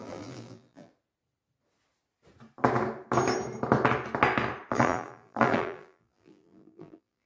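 Forged angle-iron hooks picked up and set down on a workbench, giving a run of metal clanks with a high ringing edge from about three to six seconds in, after a softer handling sound near the start.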